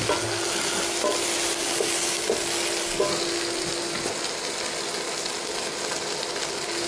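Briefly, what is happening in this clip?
Food sizzling steadily in a frying pan.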